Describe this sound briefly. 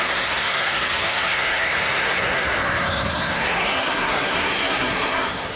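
Radio-controlled model airplane's engine running at power on its takeoff run.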